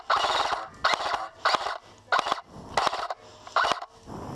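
Gun-mounted airsoft rifle firing a string of short shots or bursts, about seven in a row, roughly one every two-thirds of a second, each a sharp snap with a brief rattle.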